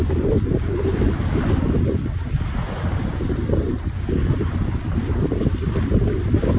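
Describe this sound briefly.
Wind buffeting the microphone in a steady low rumble, over small waves washing onto a pebble beach.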